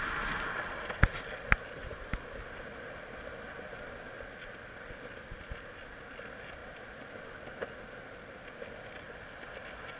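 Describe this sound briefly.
Skateboard wheels rolling steadily over a concrete path, a continuous rolling noise, with a few sharp knocks.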